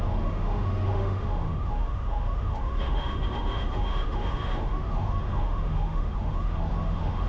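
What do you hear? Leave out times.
Ambulance siren heard from inside the cab, first a slow rising and falling wail.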